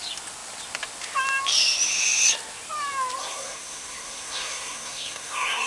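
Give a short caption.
Domestic cats meowing: a series of about five separate meows, each falling in pitch.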